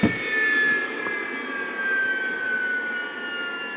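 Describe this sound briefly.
Jet trainer's turbine engine spooling down after shutdown: a whine of several tones falling slowly in pitch over a steady rush.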